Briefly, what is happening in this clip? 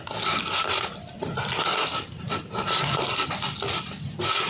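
A bare hand mixing raw fish steaks with wet ground onion paste and spices in a stainless steel bowl.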